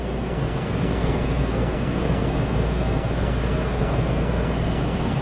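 Washington Metro 2000-series railcar running, heard from inside the car: a steady rumble and hiss that grows a little louder in the first second.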